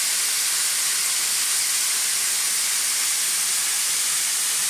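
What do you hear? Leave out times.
Waterfall pouring over rock: a steady rushing hiss of falling water that does not change.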